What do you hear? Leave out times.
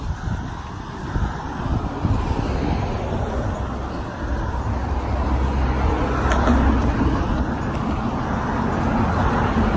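Road traffic on the bridge roadway, cars passing one after another in swells and fades, with a heavy low rumble.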